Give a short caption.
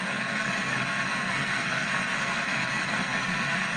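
P-SB7 spirit box sweeping the FM band in reverse, putting out a steady hiss of radio static as it skips from frequency to frequency.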